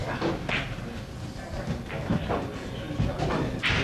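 A few separate sharp knocks and clacks, the loudest just before the end, with low voices in the room.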